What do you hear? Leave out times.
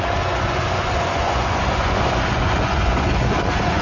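New Holland 5620 tractor's common-rail diesel engine running steadily under load while it drags a tine cultivator through dry soil. It grows gradually quieter as the tractor pulls away.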